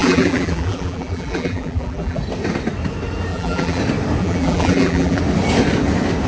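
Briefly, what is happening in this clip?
Freight cars of a long CN train rolling past close by.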